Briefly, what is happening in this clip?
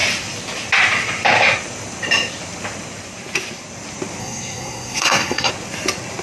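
Kitchen dishes and utensils clinking and knocking as a plate and a glass bowl are handled.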